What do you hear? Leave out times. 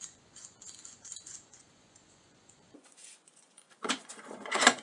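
Small metallic clicks and rattles from a metal sliding-bolt latch being handled.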